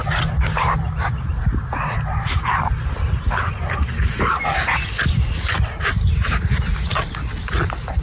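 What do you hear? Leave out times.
Two dogs play-fighting, with many short, irregular dog vocalizations through the scuffle over a steady low rumble.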